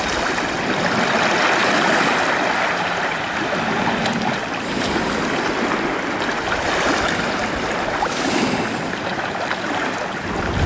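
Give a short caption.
Small waves washing through a layer of slush ice at the shoreline.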